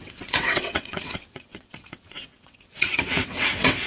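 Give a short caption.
A cat eating mashed potatoes and peas off a plate.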